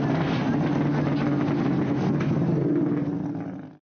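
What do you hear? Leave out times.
Subaru Impreza rally car's turbocharged flat-four engine idling steadily.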